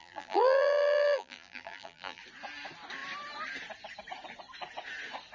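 A rooster crows once, briefly, about half a second in: a single call that rises and then holds one pitch. Afterwards chickens cluck quietly among light scratching and clicking sounds.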